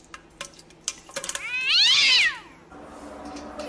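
A single meow, rising and then falling in pitch, about two seconds in, with a few faint clicks before it.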